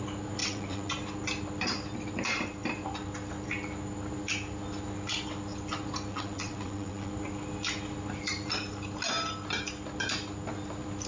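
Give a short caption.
Chopsticks and a spoon clicking and clinking against stainless steel and ceramic bowls while eating, in many scattered light strikes. Under them runs the steady hum of an electric fan.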